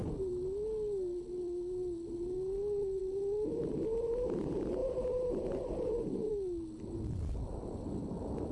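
Wind rushing over an airborne high-power rocket's airframe and onboard camera, a heavy buffeting rumble with a wavering, moaning whistle that wobbles in pitch, rises slightly around the middle and slides down and dies away near the end.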